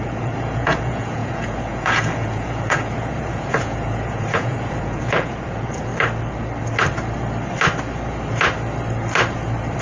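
Kitchen knife dicing ripe mango on a cutting board: a sharp knock of the blade on the board a little more than once a second, the strokes growing louder in the second half.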